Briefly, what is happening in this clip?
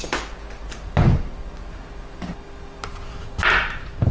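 Knife cutting through a firm, mature zucchini rampicante squash and knocking down onto a cutting board.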